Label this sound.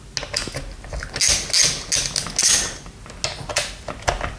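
ratchet wrench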